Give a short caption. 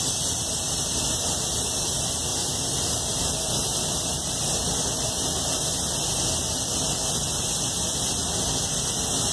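Iwata Supernova spray gun hissing steadily as compressed air atomises clear coat.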